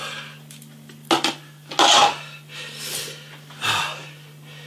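A man eating ghost pepper noodles, taking a run of sharp, noisy breaths and slurps against the chili heat. The loudest comes about two seconds in.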